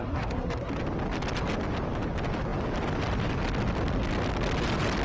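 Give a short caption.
Wind buffeting the microphone of a phone filming from a moving car, over the car's road and engine noise.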